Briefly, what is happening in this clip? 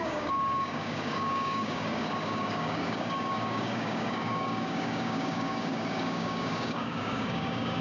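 Caterpillar 938F wheel loader's diesel engine running and revving up and down as it works.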